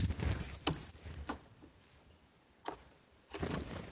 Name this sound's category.
Soundscapes > Nature